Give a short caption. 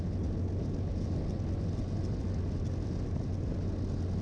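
Motorcycle engine running at a steady highway cruise: a constant low drone, with an even rush of road and air noise over it.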